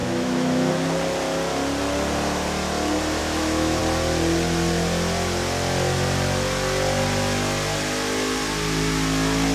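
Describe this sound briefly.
GM LQ9 6.0-litre V8, carbureted on a single-plane intake with long-tube headers, running at wide-open throttle on an engine dyno during a power pull. The pitch climbs slowly as it pulls up through the rev range.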